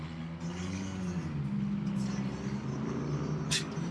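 A motor vehicle engine running close by, a steady low hum whose pitch drifts slightly up and down.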